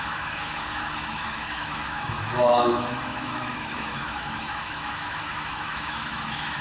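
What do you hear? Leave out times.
Steady mechanical hum and hiss throughout.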